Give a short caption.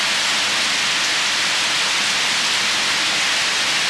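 Heavy rain pouring steadily, a dense even hiss, with a few brief high chirps from birds now and then.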